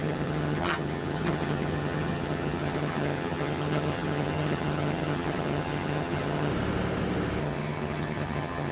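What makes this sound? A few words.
4WD vehicle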